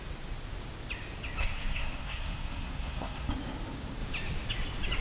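A bird calling in short chattering phrases, about a second in and again near the end, with one sharp click in between.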